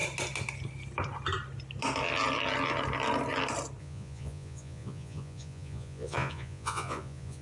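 A steel spoon clinking and scraping in a non-stick kadai while stirring melting desi ghee, with a dense stretch of scraping a little over one and a half seconds in and a few sharp taps on the pan. A steady low hum runs underneath.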